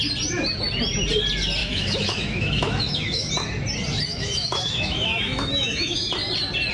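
Several caged Oriental magpie-robins (kacer) singing against one another: a dense chorus of overlapping whistles and chirps with no pause.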